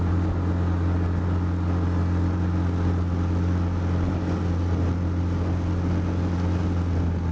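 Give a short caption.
Small motorboat's engine running steadily under way, a loud, deep, even drone.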